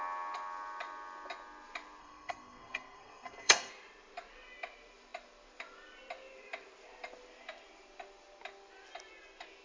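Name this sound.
clock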